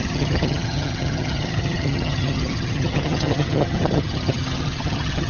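Motorcycle engine running steadily while riding over a rough dirt track, with frequent short knocks and rattles throughout.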